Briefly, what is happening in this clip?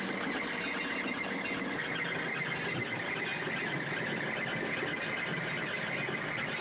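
Foremost QG-1814 granulator, driven by a 25-hp three-phase electric motor, running with its vacuum discharge blower: a loud, steady mechanical din with a high whine running through it.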